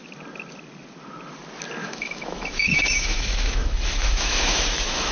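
Red-tailed hawk coming down off the glove into dry leaf litter: a sudden loud rustling and crunching of leaves starts about halfway through and carries on, with a low rumble under it.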